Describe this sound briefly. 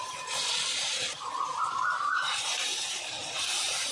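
Dollops of ground khesari dal batter sizzling in hot oil in an aluminium kadai.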